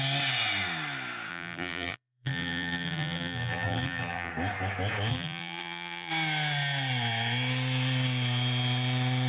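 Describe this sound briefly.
Husqvarna 61 two-stroke chainsaw at full throttle, ripping lengthwise along a log to cut a plank. The engine pitch dips and recovers again and again as the chain bogs in the cut.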